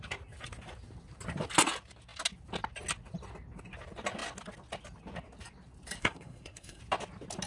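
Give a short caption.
Metal parts clinking and knocking at irregular moments as a steel blade adapter is fitted and worked around a lawn mower engine's crankshaft.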